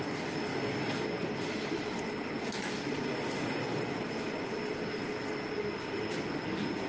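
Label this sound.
room noise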